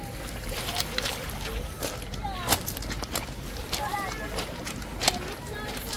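Footsteps crunching on pebbles as people walk along a pebble shore, in irregular short crunches, with faint voices of people around in the background.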